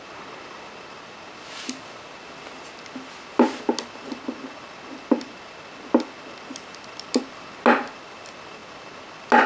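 Rigid-bar Speedcuffs handcuffs clicking and knocking against a tabletop as the cuffed wrists twist and shift. The clicks are scattered, mostly from about three and a half seconds in, with the two loudest knocks near the end.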